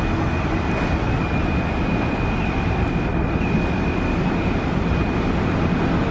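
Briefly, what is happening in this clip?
Street traffic with trams passing close.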